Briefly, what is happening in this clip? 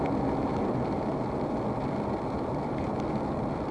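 Steady in-cabin engine and road noise of a vehicle driving on a wet road, heard through a dashcam's microphone, with tyres hissing on the wet surface.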